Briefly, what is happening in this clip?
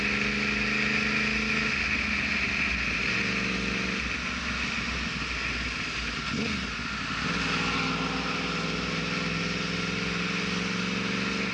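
Yamaha R1's inline-four engine running under way. Its note holds fairly level for stretches and changes in steps several times, with a steady rushing noise underneath.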